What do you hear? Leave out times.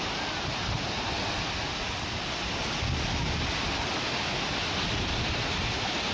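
Small waves breaking and washing up a sandy shore in a steady rush of surf, with faint distant voices.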